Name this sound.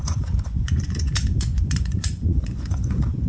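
rifle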